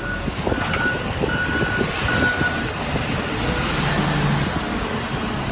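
Road-construction machinery: a reversing alarm beeping evenly, a little faster than once a second, stopping about three seconds in, over the low rumble of a heavy machine's engine.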